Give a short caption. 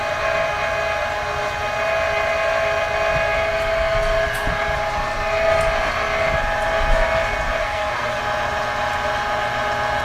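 Electric tomato strainer running, its motor turning the auger that presses tomatoes through the screen to separate the sauce from the seeds and skins. It makes a steady motor hum with a few light knocks.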